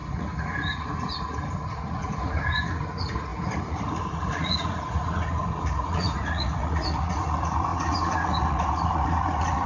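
Combine harvester running while harvesting, with a steady drone from its engine and threshing machinery that grows louder toward the end as the machine comes close. Short high squeaks and a few sharp clicks are scattered through it.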